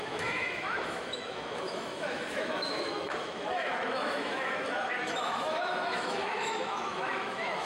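A basketball bouncing on a hardwood gym floor, with a few sharp knocks and brief high squeaks, echoing in a large gym.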